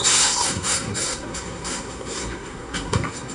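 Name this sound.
door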